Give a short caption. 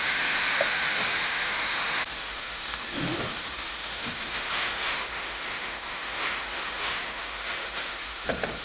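Chicken and vegetables sizzling in a hot nonstick frying pan.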